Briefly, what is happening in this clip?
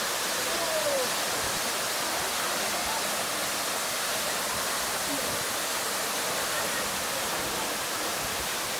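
Waterfall pouring over rock into a pool: a loud, steady rush of water.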